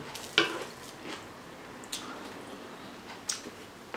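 Metal fork prodding and scraping through a stuffed bell pepper on a plastic-wrapped wooden board. A few short sharp clicks, the loudest about half a second in and two more near the middle and end, over faint room noise.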